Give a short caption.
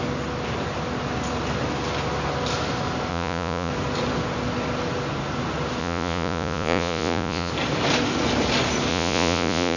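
Hitachi Zaxis 350 high-reach demolition excavator working. Its diesel engine and hydraulics run steadily under a few constant whining tones, while its Trevibenne primary crusher breaks up concrete, with scattered sharp cracks and knocks of breaking concrete and falling debris.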